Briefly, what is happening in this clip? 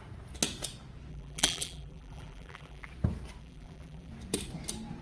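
Several sharp, irregular snips or clicks from a small metal hand tool worked at a baby macaque's disposable diaper, with soft rustling of the diaper between them.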